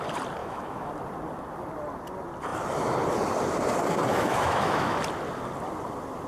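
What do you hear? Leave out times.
Sea waves washing at the shoreline.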